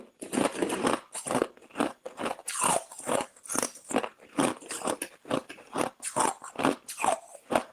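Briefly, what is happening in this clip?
A person biting and chewing thin slabs of hard clear ice up close.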